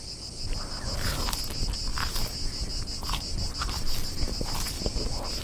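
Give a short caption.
Crickets chirping steadily in a fast, even pulse.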